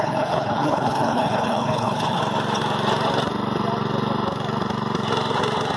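Walk-behind power weeder's small air-cooled engine running steadily under load as its rotary tines till dry soil.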